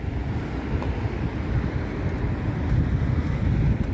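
Road traffic passing, a rushing tyre noise that swells over the few seconds and eases near the end, with wind buffeting the microphone.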